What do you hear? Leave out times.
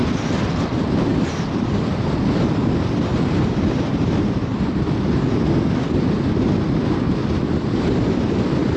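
Strong wind buffeting the microphone: a loud, fluttering rush.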